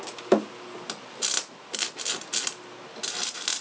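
Stick-welding arc at the electrode tip, sputtering in irregular crackles, then settling into a steady frying crackle near the end as the arc holds.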